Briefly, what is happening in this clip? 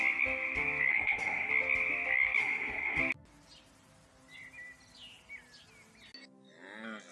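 A string of separate animal calls: a horse whinnying with a quavering pitch.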